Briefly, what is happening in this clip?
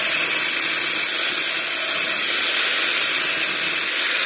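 Electric grinder running steadily with a high whine and a continuous grinding hiss, shaping a steel bolt into a woodworking drill bit.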